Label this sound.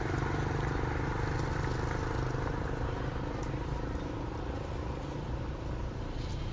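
engine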